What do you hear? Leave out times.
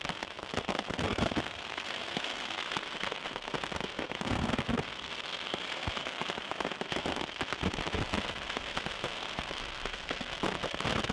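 Professional fireworks display: a dense, continuous crackling, like heavy rain, from gold glittering effects.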